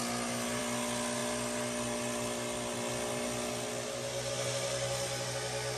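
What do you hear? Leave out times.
Gas-engine backpack leaf blowers running steadily at high speed, with air rushing through the nozzles.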